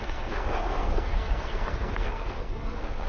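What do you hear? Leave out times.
Wind buffeting the microphone, with sea waves washing against the rocks in a steady rushing noise.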